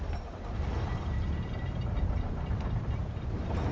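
Massive ornate gate doors grinding open, a loud, steady low rumble.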